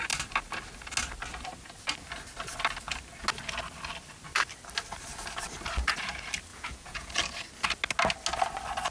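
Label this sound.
screwdriver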